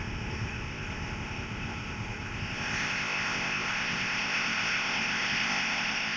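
Quadcopter's electric motors and propellers whirring with a steady high whine, growing louder about two and a half seconds in as the throttle comes up and it lifts off into a hover.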